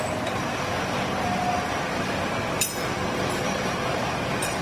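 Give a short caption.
Steady machine-shop running noise with a few short metallic clicks and clinks.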